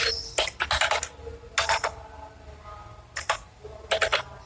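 Typing on a computer keyboard: keystrokes clicking in a few short bursts, with a pause of about a second in the middle.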